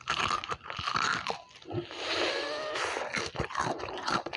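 Crispy breaded fried chicken thigh being bitten and chewed: a few loud, sharp crunches of the crust in the first second and a half, then chewing with smaller crackles.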